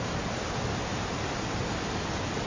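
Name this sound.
waterfall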